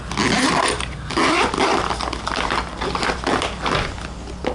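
Zippers on clear vinyl makeup pouches being pulled, a few quick strokes in the first two seconds or so, followed by light clicks and plastic handling sounds.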